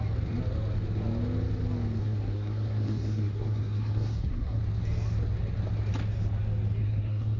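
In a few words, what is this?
car engine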